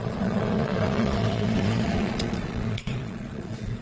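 A steady low engine hum with a swell of noise that rises and then fades, like a motor vehicle going by, with two short sharp clicks near the end.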